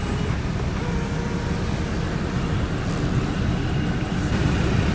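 Steady low rumble of an idling car engine.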